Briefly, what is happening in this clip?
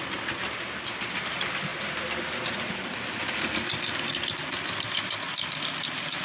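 OO gauge model diesel locomotives running on the layout's track.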